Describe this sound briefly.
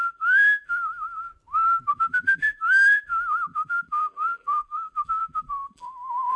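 A person whistling a tune by mouth: a single clear line of notes that slides between pitches, with quick trills on some notes.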